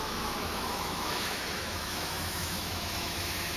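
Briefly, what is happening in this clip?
Steady mechanical running of a forklift and the vacuum lifter mounted on it while the lifter's suction pads hold a metal plate and raise it off the floor.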